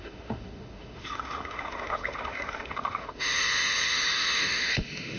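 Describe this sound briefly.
Water being poured into a container in two stretches.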